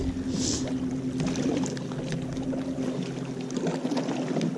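Steady low hum from a fishing boat, with a brief hiss about half a second in and a few faint clicks as a baitcasting reel works a jerkbait.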